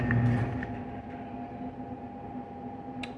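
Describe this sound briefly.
Steady electrical hum from a kitchen appliance.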